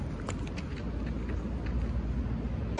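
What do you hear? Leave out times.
Wind buffeting the microphone, with a few faint crackles.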